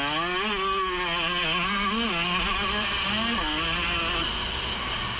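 Motocross bike engine under hard throttle. It revs up steeply at the start, then holds high with a few brief dips and swells in pitch as the throttle is rolled off and back on.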